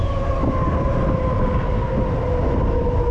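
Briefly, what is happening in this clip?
A train running close by.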